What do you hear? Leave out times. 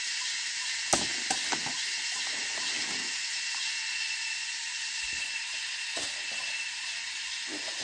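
Steady forest insect hum and hiss, with scattered snaps and rustles of footsteps through leaf litter and undergrowth.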